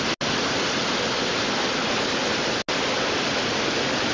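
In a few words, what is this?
river rapid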